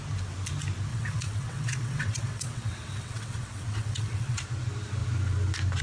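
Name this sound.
paper pages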